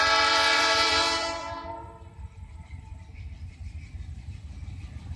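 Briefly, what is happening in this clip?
Diesel locomotive's multi-tone air horn sounding three long blasts as it approaches a grade crossing, the crossing warning signal. After the horn.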